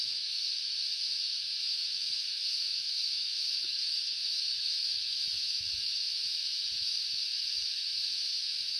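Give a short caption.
A chorus of cicadas: one unbroken, steady high-pitched drone.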